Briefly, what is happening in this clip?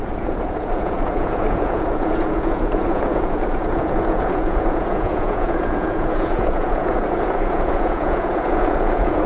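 Super73 electric bike's tyres rolling fast over a bumpy dirt trail: a continuous rumbling road noise that jitters with the bumps.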